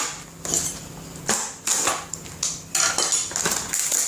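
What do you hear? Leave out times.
Plastic packaging of sliced chicken being opened and handled, crinkling with a run of irregular short crackles and clicks.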